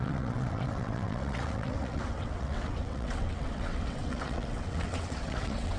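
A car driving slowly past at close range, its engine and tyres on the rough concrete giving a low rumble.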